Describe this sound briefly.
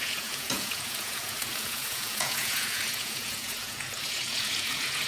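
Chicken breasts sizzling in oil on a grill pan, a steady frying hiss.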